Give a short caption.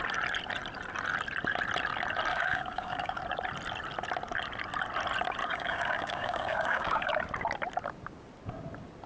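Water gurgling and bubbling.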